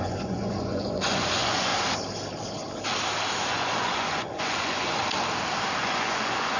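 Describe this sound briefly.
Creek water flowing steadily through an open gap in thin ice.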